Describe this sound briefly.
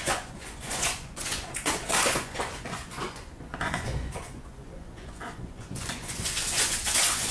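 Foil wrapper of an Upper Deck SP Game Used hockey card pack being torn open and crinkled.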